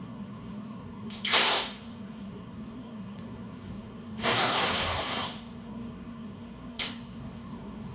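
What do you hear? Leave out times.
Clear packing tape being pulled off its roll to seal a cardboard box.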